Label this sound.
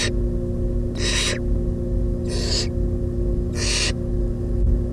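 barn owl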